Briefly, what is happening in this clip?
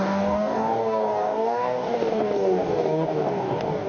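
Outboard motor of a small racing power dinghy running hard through river rapids, its revs rising and falling over and over.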